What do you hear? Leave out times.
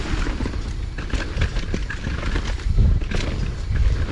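Mountain bike descending a rough trail: tyre rumble over dirt with frequent knocks and rattles from the bike, and wind buffeting the microphone.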